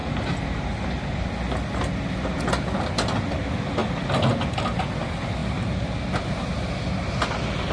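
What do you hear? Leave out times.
Kobelco hydraulic excavator's diesel engine working under load.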